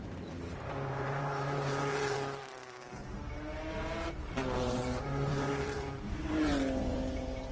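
Early-1900s race car engines revving hard and racing past. Twice in the second half the engine pitch falls as a car goes by.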